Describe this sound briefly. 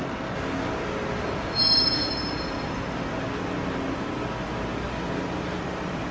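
Scheuchzer Grizzly 104 L rail-grinding train working the track, a steady grinding and machine noise.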